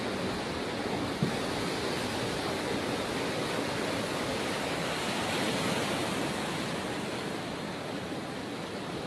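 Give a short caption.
Heavy storm surf whipped up by a cyclone: large waves breaking and foaming water rushing in a steady noise.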